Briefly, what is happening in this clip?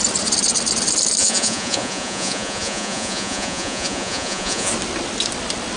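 India ink marker tip scratching across paper in short bursts of colouring strokes.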